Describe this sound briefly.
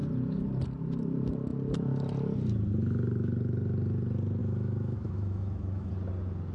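Motor vehicle engine running on the road, its pitch rising and falling as it revs and passes, over a steady low rumble.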